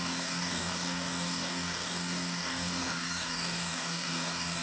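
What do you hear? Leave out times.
International 744 tractor's diesel engine at full throttle, pulling a tractor-pull sled with a steady, loud note.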